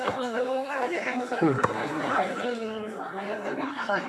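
Busy market chatter: several vendors and shoppers talking at once, their voices overlapping, with a few short clicks from handling at the stalls.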